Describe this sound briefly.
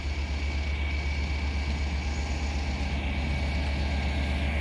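West Coast Railways Class 57 diesel-electric locomotive, with its EMD two-stroke engine, running past close by with a rake of Mk4 coaches.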